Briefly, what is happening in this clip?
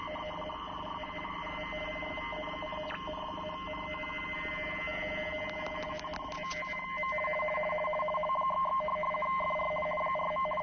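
Deutscher Wetterdienst RTTY weather broadcast on a shortwave receiver: a radio teleprinter signal switching between two steady tones, with a background hiss, while it sends a marine weather report.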